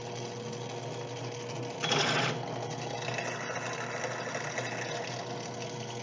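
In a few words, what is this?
drill press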